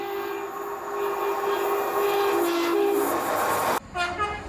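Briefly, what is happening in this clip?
British passenger train horns sounding many short blasts, often two notes in turn, one after another.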